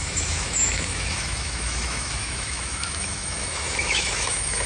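Steady outdoor background noise: an even hiss with a low rumble underneath and no distinct event standing out.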